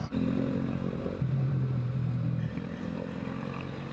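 Motorcycle engine running at a steady pitch under way, with wind rush over the helmet-mounted microphone; a single brief knock sounds about a third of a second in.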